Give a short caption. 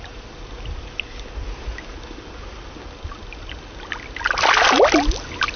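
A large fish thrashing at the surface of a shallow stream.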